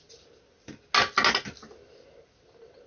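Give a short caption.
Dried toothpaste tablets clattering in a small glass jar and a metal sieve as they are tipped and shaken.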